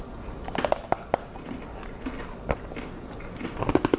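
A person biting into and chewing a piece of very hard homemade English toffee topped with chocolate and chopped almonds: irregular sharp crunches, with a cluster of them near the end.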